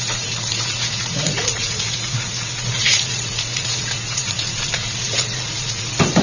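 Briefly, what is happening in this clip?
Chicken pieces and minced garlic sizzling in hot oil in a metal wok, a steady hiss with many short scrapes and clicks from a metal spatula against the pan.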